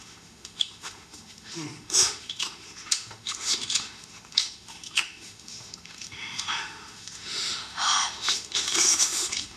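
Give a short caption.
Close-miked eating of cola-braised chicken wings: chewing and wet mouth sounds, with sticky meat pulled off the bones. Irregular smacks and clicks.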